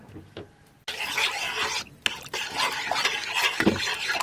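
Water sloshing and splashing in a metal pot as a hand kneads ripe tamarind pulp in hot water. It starts suddenly about a second in, after a few faint clicks, and breaks off briefly a couple of times.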